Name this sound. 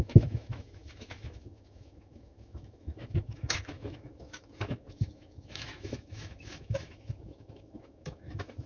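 power drill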